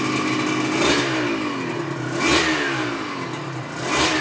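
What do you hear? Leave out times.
Aprilia RS 250's two-stroke 90° V-twin running through twin carbon silencers.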